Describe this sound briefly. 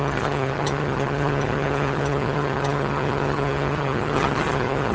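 A motor vehicle running steadily.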